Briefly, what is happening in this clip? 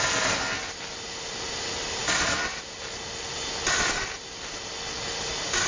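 Milling machine's wheel cutter cutting tooth spaces in a brass clock wheel blank held on a dividing head.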